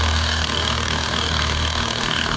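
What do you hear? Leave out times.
Cordless impact driver running bolts into a tractor seat pan in long bursts.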